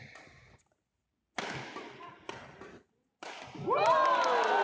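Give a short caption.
Badminton rally on a wooden court floor: racket hits on the shuttlecock and short squeaks of court shoes.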